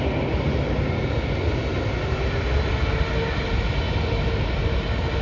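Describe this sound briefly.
Boeing 777's twin GE90 turbofans at takeoff power during the takeoff roll.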